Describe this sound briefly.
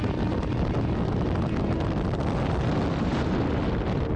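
Motorcycle on the move with heavy wind noise on the microphone. The engine holds a steady note through most of the stretch.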